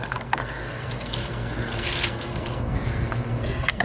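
Hand sanding of a metal truck grille, a few irregular scratchy strokes over a steady low hum.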